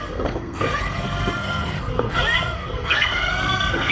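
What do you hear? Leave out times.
Birds singing.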